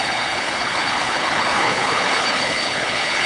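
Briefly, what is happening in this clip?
Boeing 767-300ER's twin turbofan engines running at low taxi power as the airliner taxis and turns: a steady high whine over a broad jet rush, with low rumbling swells now and then.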